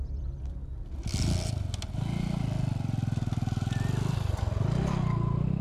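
Motorcycle engine starting about one and a half seconds in, then running with the revs dipping and rising again, stopping abruptly near the end.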